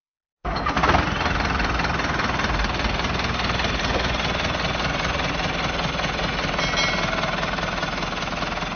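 Tractor engine sound, a steady diesel-like running with a rhythmic low knock, for a model HMT 5911 tractor pulling a disc harrow. It starts abruptly about half a second in and cuts off just before the end.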